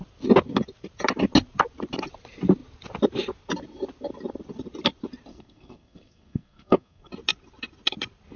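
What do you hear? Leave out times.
Small cordless electric screwdriver whirring in short bursts as it drives screws into a Lucas A115 alternator's end bracket, with small metallic clicks and taps between runs.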